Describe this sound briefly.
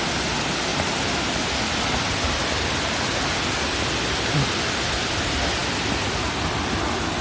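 Steady, even rushing of the Curug Malela waterfall, a broad waterfall of several falling streams.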